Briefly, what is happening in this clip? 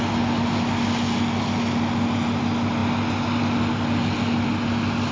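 New Holland FX48 self-propelled forage harvester chopping maize, its diesel engine and cutterhead running steadily under load with a constant whine, together with the John Deere 6910 tractor running alongside with the trailer.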